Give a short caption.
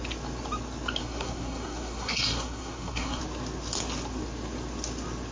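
A budgie's beak tapping and pecking at a tablet screen.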